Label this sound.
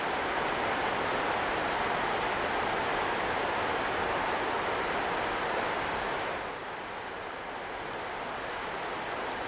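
noise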